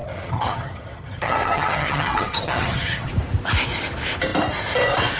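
Metal pots, pans and lids clanking and clinking on a kitchen stovetop as they are handled. The clatter grows louder about one and a half seconds in, with a number of irregular sharp knocks.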